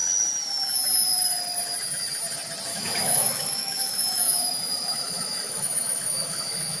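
Radio-controlled model speedboat running at speed: a high-pitched motor whine that wavers slightly, then drops sharply in pitch near the end as the throttle is cut.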